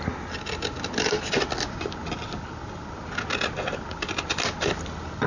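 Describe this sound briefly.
Small scissors snipping black cardstock: a series of short, crisp snips as slits are cut up to the score lines.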